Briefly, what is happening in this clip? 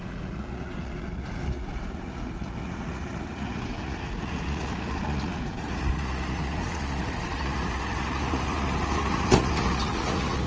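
Diesel engine of a borewell drilling rig truck running steadily as the truck drives slowly over rough, stony ground, with a few sharp knocks from the body jolting over the bumps.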